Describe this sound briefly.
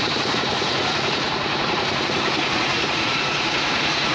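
Belt-driven vertical band sawmill running steadily while rain tree timber is fed through its blade. It makes a loud continuous machine noise whose character shifts a few times as cuts begin and end.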